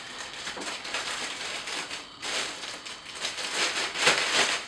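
Clear plastic bag crinkling and rustling as the glass bottle cutter's base plate is worked out of it, in irregular spells that are loudest about halfway through and near the end.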